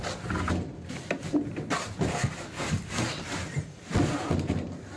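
A person squeezing through a cat door in a wooden door: irregular knocks, bumps and scraping as the body rubs and bangs against the door and its flap.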